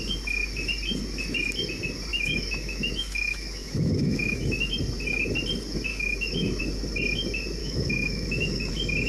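Night rainforest insect chorus: a steady high-pitched drone with a repeating chirping call over it, about two short phrases a second. A low rumble runs underneath and swells louder about four seconds in.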